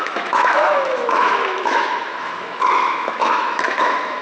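Pickleball paddles hitting the hard plastic ball in a rally: a run of sharp pops, about half a second to a second and a half apart, ringing and echoing in a large indoor hall.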